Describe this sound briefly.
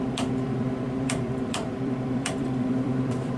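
Steady electrical hum from a running Tektronix 535A vacuum-tube oscilloscope.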